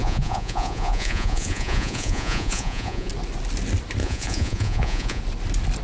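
Kitchen handling sounds while butter is spread: a block of butter rubbed over a metal baking tray and a pastry brush working melted butter onto a sheet of dough, giving light, irregular clicks and taps with soft scraping.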